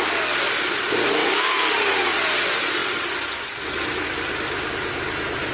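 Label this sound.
car exhaust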